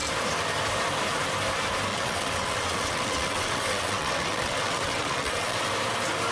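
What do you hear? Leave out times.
Fire engine running steadily: a loud, even engine and pump drone with no change in pitch.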